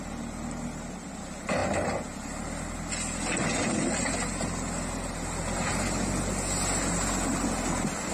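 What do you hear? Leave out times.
A JCB 3CX backhoe loader's diesel engine runs steadily under load as the machine drives through shallow river water, with the water churning around its wheels and bucket.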